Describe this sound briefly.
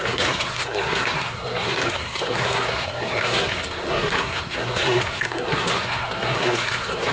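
Colormaq 15 kg top-loading washing machine agitating a load of jeans: water sloshing and splashing in the tub over a motor hum that swells and fades in a steady rhythm with each back-and-forth stroke of the agitator.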